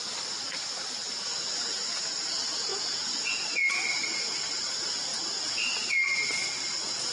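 Steady high-pitched insect chorus. Near the middle, two short high calls, each stepping down slightly in pitch, come about two seconds apart and are the loudest sounds.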